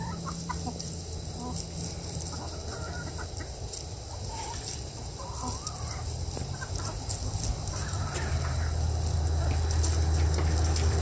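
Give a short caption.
A flock of chickens clucking, with scattered short calls, as they feed.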